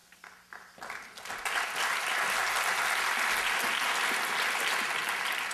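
Audience applauding: a few scattered claps that build into full, steady applause about half a second in.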